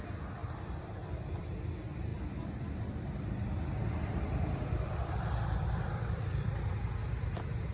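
A steady low motor-like rumble and hum, growing slightly louder about halfway through, with a few faint clicks.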